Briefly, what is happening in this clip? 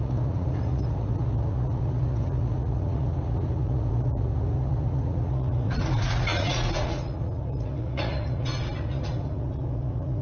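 Wrecker crane truck's engine running steadily while its boom and chain work the steel boat frame.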